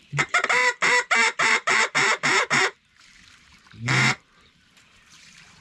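Mallard duck call blown in a quick run of about ten quacks, about four a second, followed a second later by one more, longer quack.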